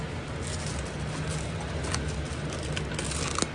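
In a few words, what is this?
plastic wrap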